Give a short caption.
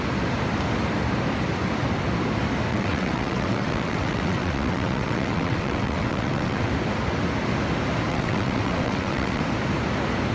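River rapids rushing steadily: a continuous, even noise of whitewater pouring over rocks, with faint voices in the background.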